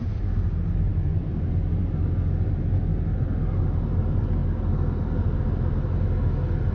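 Case IH Puma tractor's diesel engine running steadily, a low hum heard inside the cab, while the tractor unrolls a hay bale.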